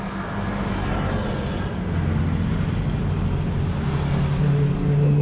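A motor vehicle's engine running with a steady hum that grows louder over the last second or two as it draws near, over a steady rush of road noise.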